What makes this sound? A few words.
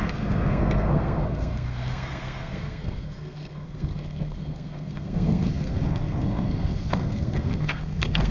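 engine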